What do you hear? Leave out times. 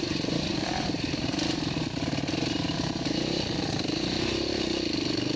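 Dirt bike engine running close under the rider on a rocky trail, its note rising and falling with the throttle.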